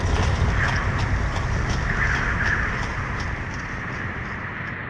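Wind buffeting the microphone outdoors, a steady rumble that eases off toward the end, with a run of light, regular clicks over it.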